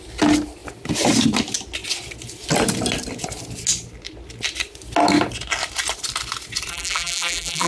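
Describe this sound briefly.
Unboxing noises: cardboard box flaps and packaging being opened and handled, with irregular rustling, crinkling and tearing and a few louder handling knocks.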